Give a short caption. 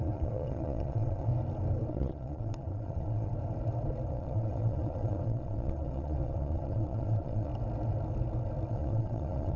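Steady wind rush and rolling road rumble on the microphone of a camera riding on a moving recumbent trike, with no engine.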